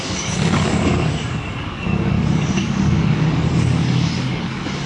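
Class 390 Pendolino electric train pulling away under power, a steady low rumble of its running gear and traction equipment that eases slightly near the end.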